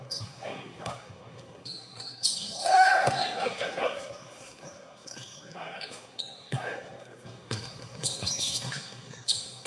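Pickup basketball on a hardwood gym court: the ball bouncing and sneakers squeaking in short high chirps, with players' voices shouting, loudest about two and a half seconds in.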